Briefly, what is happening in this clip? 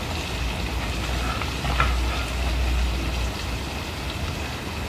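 Steel ladle stirring a thick masala paste that is frying in oil in an aluminium pot, with a faint sizzle.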